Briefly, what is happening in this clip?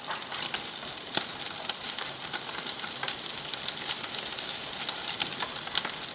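Shrimp stir-frying in a nonstick frying pan over a gas flame: steady sizzling with small crackles as the shells pop, and the taps and scrapes of a spatula stirring.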